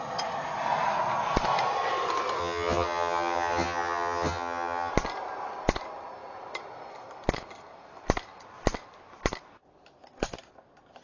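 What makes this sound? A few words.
tin can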